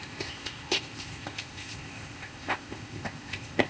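Outdoor street ambience: a low steady rumble with a handful of irregular sharp clicks, the loudest near the end.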